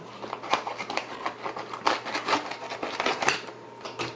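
Scissors cutting open a sealed foil packaging bag, with a run of short crackly snips and foil crinkling as the bag is handled.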